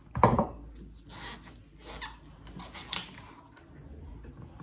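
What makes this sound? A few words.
plastic bottle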